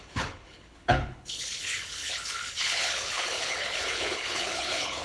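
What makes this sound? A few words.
pouring water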